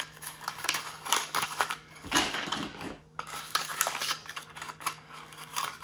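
Accessories and packaging being handled: a USB-C cable and fabric carrying strap rustling and clicking as they are put back into a cardboard earbuds box. The sound comes in irregular bursts, loudest at the start and again about two to three seconds in, over a faint steady hum.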